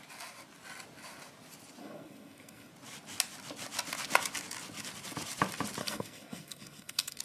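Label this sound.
mould release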